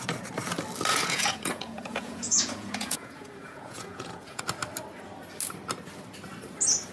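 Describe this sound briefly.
Hand tools working on the rusty sheet-steel body of an old spring dial scale as it is taken apart: irregular metal clicks, scrapes and knocks.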